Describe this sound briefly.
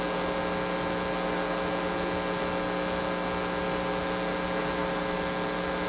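Steady electrical hum, several low steady tones over a faint hiss, unchanging throughout.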